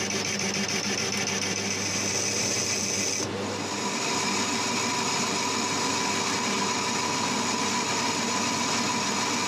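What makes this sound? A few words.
metal lathe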